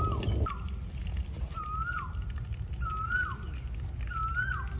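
A bird calling outdoors: one short whistled note that rises and then drops, repeated about every second and a bit. Under it runs a low rumble that drops away about half a second in and comes back near the end.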